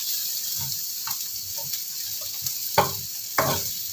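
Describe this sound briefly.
Aromatics and ground spice paste sizzling in oil in a nonstick wok while a metal spatula stirs them, scraping and knocking against the pan many times. This is the sauté stage, frying the paste until fragrant.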